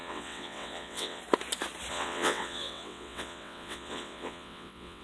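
Handheld phone being moved about while walking on dry grass: scattered clicks, rustles and knocks, with one sharp knock about one and a half seconds in.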